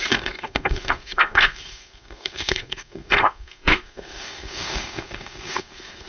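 Paper pages of a picture book being turned and handled: irregular rustles and swishes, with one sharp knock about three and a half seconds in.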